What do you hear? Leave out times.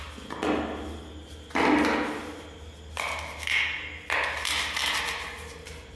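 Plastic toy fruit pieces being handled.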